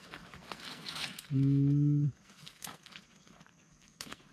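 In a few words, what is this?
leaf rustling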